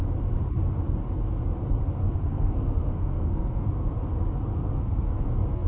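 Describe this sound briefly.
Steady low rumble of tyre and wind noise inside a car cruising at highway speed, about 70 mph.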